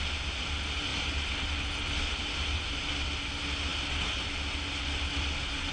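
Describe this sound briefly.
Wind buffeting the microphone on a moving BMW motorcycle, with the bike's engine running at a steady pitch underneath.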